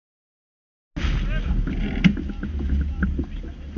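Silence for about a second, then the sound cuts in suddenly: wind buffeting the microphone aboard a sailing yacht, a steady low rumble, with crew voices and one sharp click about halfway through.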